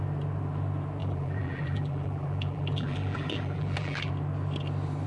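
A few small plastic clicks and taps from handling a tiny model car, its plastic body pressed onto the chassis, with the sharpest click about three and a half seconds in and two more just after four seconds. A steady low hum runs underneath.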